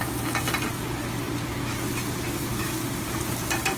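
Stir-fried ramen noodles with chicken and vegetables sizzling in a pan on a gas burner, with metal tongs clicking and scraping against the pan at the start and again near the end. A steady low hum sits underneath.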